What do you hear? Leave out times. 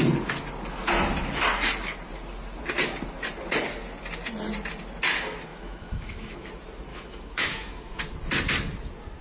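Irregular sharp clicks, clunks and scrapes of a metal washing-machine stand's slotted rails and bolts being handled and fitted around a washing machine, some knocks ringing briefly.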